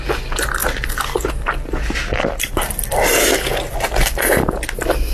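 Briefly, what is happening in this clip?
A person biting into and chewing pieces of braised pork belly (hong shao rou), with many short, irregular eating sounds throughout.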